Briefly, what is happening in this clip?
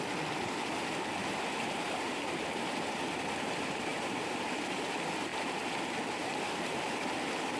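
Muddy floodwater rushing through an overflowing channel in a steady, unbroken rush; the flood is swollen by two days of unceasing heavy rain.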